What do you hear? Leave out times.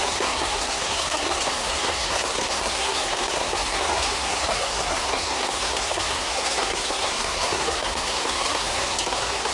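Steady rain falling, a dense, even patter of drops that holds without change.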